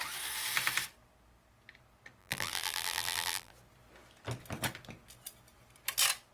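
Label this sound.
electric screwdriver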